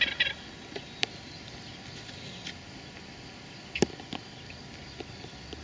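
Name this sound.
turkey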